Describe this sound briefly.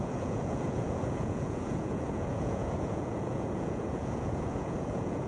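Steady rush of wind across a helmet-mounted camera's microphone in wingsuit freefall.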